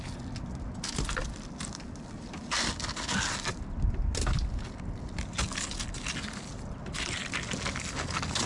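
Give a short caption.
Packed snow and ice in a frozen rain gutter being broken up and dug out by hand, in irregular crunches, cracks and scrapes. The gutter is frozen solid.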